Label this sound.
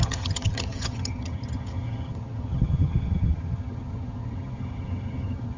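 card pack wrapper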